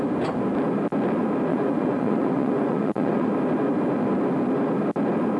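Steady airliner cabin noise: an even rumble and hiss of the engines and air heard from inside the cabin. It has brief dropouts every two seconds and changes abruptly near the end.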